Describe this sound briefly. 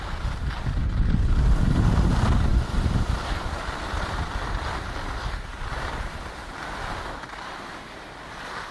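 Wind rushing over the microphone while skiing downhill, with the hiss and scrape of skis on packed snow swelling and fading through the turns.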